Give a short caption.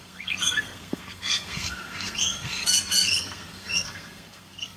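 Birds chirping: quick series of high notes repeated in bursts, with short pauses between them.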